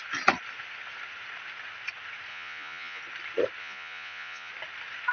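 A few faint gulps and small clicks as a drink is swallowed from a plastic bottle, over a steady low hiss.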